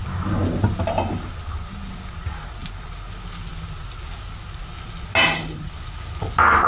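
Paneer cubes frying and sizzling gently in a nonstick frying pan, with a spatula scraping and knocking against the pan twice near the end as the cubes are pushed and lifted.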